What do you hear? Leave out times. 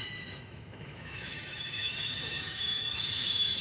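Double-stack intermodal freight cars rolling past with steel wheels squealing in several high pitches over a low rumble of the train.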